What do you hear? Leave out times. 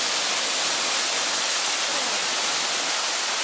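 Waterfall: a steady, loud rush of falling water.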